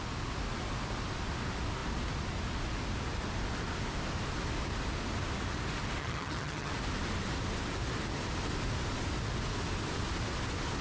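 Steady rush of falling water from Tad Yeuang waterfall, growing slightly louder.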